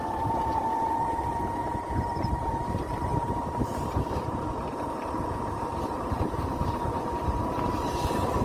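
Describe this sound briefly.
A vehicle engine running while driving, holding a steady whining note over a rough low rumble.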